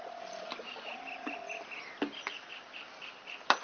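Birds calling with repeated buzzy trills, then a single sharp crack near the end as a cricket bat hits the ball.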